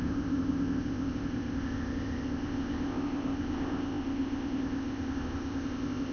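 Can-Am Outlander XMR 1000 ATV's V-twin engine running at a steady cruise, its pitch rising a little about two seconds in and then holding.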